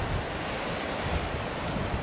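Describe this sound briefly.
Surf washing onto a rocky beach, a steady rush of waves, with wind buffeting the microphone in low gusts.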